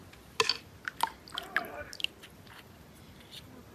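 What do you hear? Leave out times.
Knife cutting into ripe plums: a few sharp, wet clicks and squishes.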